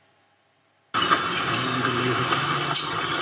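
About a second of dead silence, then a sudden switch to steady outdoor background noise with a low hum underneath and faint voices.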